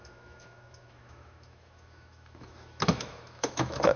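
A steady low hum. About three seconds in, a quick run of sharp clacks as an ambulance side compartment door is swung shut and latched.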